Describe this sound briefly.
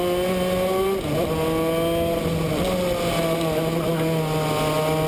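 Shifter kart's two-stroke engine running hard around the track, its pitch climbing and dropping over and over as it revs through the gears and slows for corners. It is heard close up from the front of the kart, over a steady rush of air and tyre noise.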